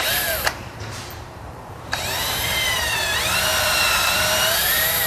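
Porter-Cable cordless drill with a 3/16-inch bit pre-drilling screw holes through masking tape into a boat's gel-coated transom. A brief burst of the motor whine comes first, then a longer run of about three seconds whose pitch dips and recovers, ending with a click.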